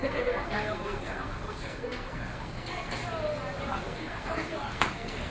Ln., Zhongyang Rd., Luzhou Dist., New Taipei City - Traditional markets
New Taipei City, Taiwan